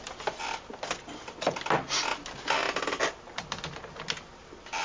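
Plastic clicks, knocks and scrapes of a closed Compaq Presario 2100 laptop being handled and set down on a wooden desk, with a sharp knock about two seconds in.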